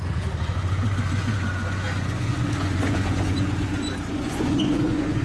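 Suzuki Vitara's engine running steadily at low revs as the 4x4 crawls over a steep bank, picking up slightly near the end.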